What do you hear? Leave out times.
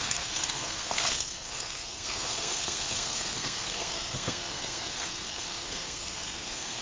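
Oil sizzling steadily in a hot pan, as in frying.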